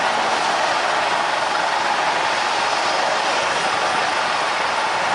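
Aircraft turbine engines running: a steady, even rush of noise with no break or beat.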